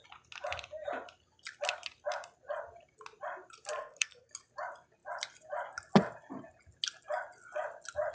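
A dog barking repeatedly at a steady pace, about two barks a second, with a few sharp clicks among the barks.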